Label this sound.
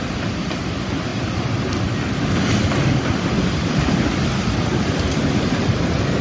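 wind and rain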